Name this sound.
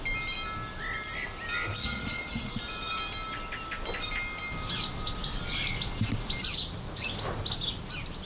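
bird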